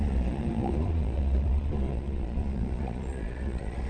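Low, steady rumble of a car driving slowly in city traffic, heard from inside the car: engine and road noise.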